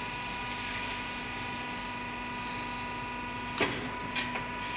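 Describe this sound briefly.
Diamond saw blade stress-testing and rolling machine running.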